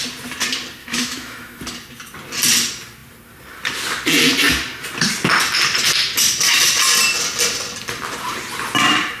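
Irregular clatter, knocks and scrapes of tire-changer tools being handled and pulled from a freshly mounted tire: small wooden blocks coming out from between bead and rim and the Rabaconda changer's metal mounting bar and duck head knocking against the stand. The knocks thin out for a second or two, then come thick and fast in the second half.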